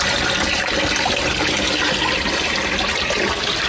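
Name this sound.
pouring water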